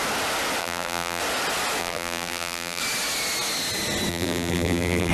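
F-35B's Pratt & Whitney F135 jet engine running with a steady hiss. About three and a half seconds in, a louder rumble swells up with a faint rising whine.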